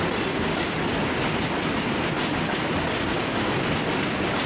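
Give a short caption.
R62A subway cars on the 1 line pulling out of an elevated station, with a loud steady rumble and clatter of wheels over the rail joints.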